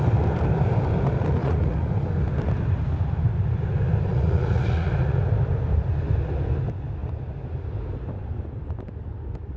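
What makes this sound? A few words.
jet engine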